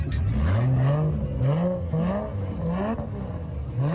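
Turbocharged 2JZ inline-six of a MK4 Toyota Supra revved in quick repeated blips, about six short rises in pitch, with sharp pops from the exhaust between them from its rolling anti-lag tune.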